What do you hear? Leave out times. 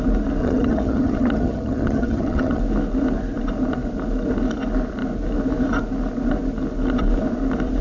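Steady rumble of a bicycle climbing slowly up a steep, rough tarmac lane: tyre and frame noise with small clicks and knocks scattered through it.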